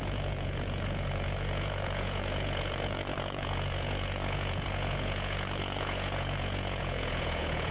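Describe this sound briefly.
Cessna 172's piston engine and propeller running steadily at low taxi power while the plane rolls along the ground.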